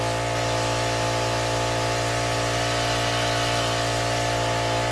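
Honda water pump's engine running steadily at a constant speed, an even hum.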